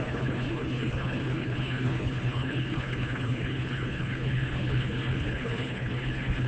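Steady low hum with a hiss, unchanging throughout: background machine noise.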